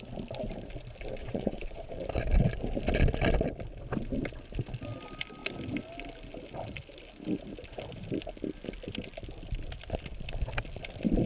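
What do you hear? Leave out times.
Underwater water noise picked up through an action camera's waterproof housing as a freediver swims over a reef: muffled, irregular sloshing and bubbling.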